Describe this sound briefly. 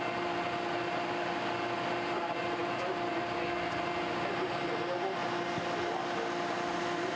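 Metrolink commuter train idling at the platform: a steady, loud mechanical hum with a constant low tone that holds unchanged.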